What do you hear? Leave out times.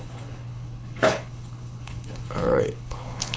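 Plastic and foil wrappers of football card packs crinkling and tearing as they are opened by hand, in irregular crackly bursts over a steady low hum.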